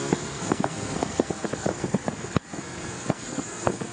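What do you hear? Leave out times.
Car driving along a road, heard from inside: steady engine and road noise with frequent small knocks and rattles.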